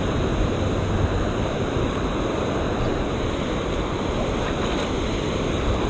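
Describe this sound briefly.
Surf washing in the shallows with steady wind buffeting the microphone.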